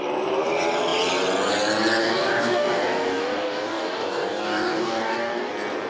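MotoGP race motorcycles, 1000 cc four-cylinder four-strokes, passing on the circuit at race speed. Their engine notes rise and fall and swell loudest about one to two seconds in.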